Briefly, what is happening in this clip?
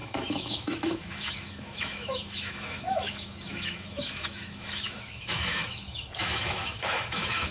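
Kitchen knife cutting a red bell pepper on a wooden cutting board.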